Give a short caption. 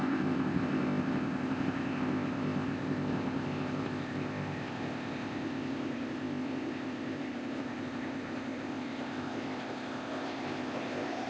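Rhaetian Railway Ge 6/6 II electric locomotive running through snow toward and past the listener: a loud, steady mechanical hum with several steady low tones over a rushing noise.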